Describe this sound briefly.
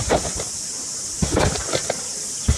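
Trampoline bounces.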